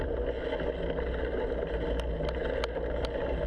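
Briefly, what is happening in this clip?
Steady drone of riding noise picked up by a camera mounted on the handlebars while travelling along a snowy road.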